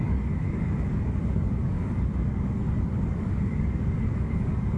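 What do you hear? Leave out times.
Running noise inside an E2 series Shinkansen car at speed: a loud, steady low rumble from the wheels on the rails and the running gear.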